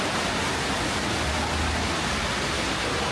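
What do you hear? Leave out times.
Steady hiss of rain falling on a city street.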